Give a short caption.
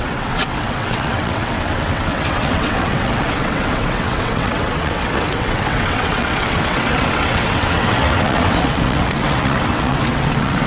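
Road traffic with a motor vehicle's engine running close by.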